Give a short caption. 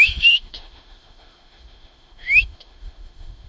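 A person whistling to the dogs.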